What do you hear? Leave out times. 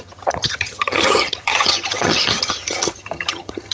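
Close-up eating sounds: chewing and crunching of kimchi and seasoned lettuce.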